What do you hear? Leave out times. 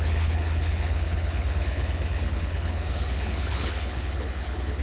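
Long Island Rail Road train running.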